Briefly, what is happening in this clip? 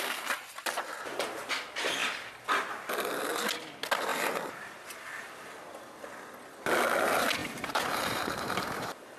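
Skateboard wheels rolling on concrete, broken by a string of sharp clacks as the board pops off the ground and lands.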